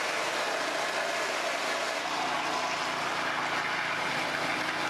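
Pressure-washer-driven mud sucker at work: a steady, loud rush of high-pressure water and of water being drawn up the suction hose as it empties a tray of 25 litres. The rush stops near the end.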